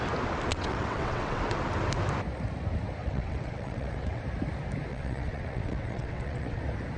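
Steady rush of a river with a wood campfire crackling, giving a few sharp pops. From about two seconds in until near the end the rushing sound drops back a little.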